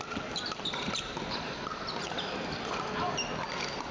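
Pickleball paddles hitting the plastic ball during rallies, a string of sharp pocks from this and neighbouring courts, echoing in a large hall over a murmur of voices.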